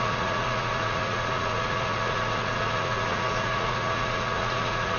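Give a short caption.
Metal lathe running steadily under power during single-point threading passes on stainless steel, a constant motor hum with a steady gear whine over it. A few faint clicks stand out a couple of times.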